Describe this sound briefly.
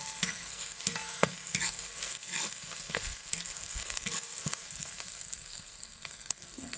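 Chopped onions sizzling in hot oil in a kadhai while a metal spatula stirs them, scraping and clicking against the pan with a few brief metallic rings.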